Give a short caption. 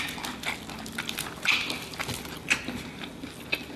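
Chewing and biting on crunchy fried chicken wings: many small crisp crackles and crunches at an irregular pace.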